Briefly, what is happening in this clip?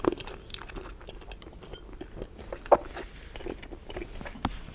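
Close-miked chewing and biting on a braised Chinese forest frog (snow clam), with irregular crunches throughout.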